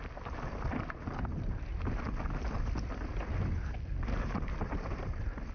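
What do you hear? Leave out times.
Mountain bike running fast down a dirt trail: steady tyre and wind noise with many quick clattering rattles from the bike over rough ground, and wind buffeting the microphone.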